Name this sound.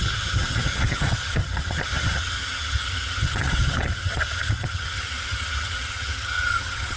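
waterfall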